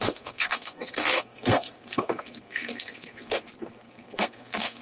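Plastic shrink-wrap crinkling and tearing as a sealed cardboard trading-card box is unwrapped and opened by hand. The sound is a run of irregular sharp crackles and rustles, with a few louder snaps.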